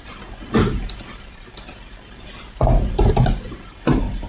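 Computer mouse and keyboard clicks: a few scattered sharp clicks, with a quick run of them around three seconds in.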